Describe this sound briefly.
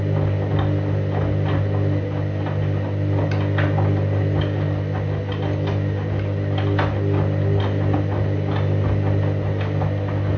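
Candy Grand'O Vita washing machine tumbling a wash load.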